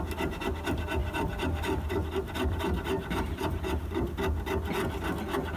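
Flaking paint being scraped by hand off a galvanised steel trim strip, in quick, even back-and-forth strokes at several a second.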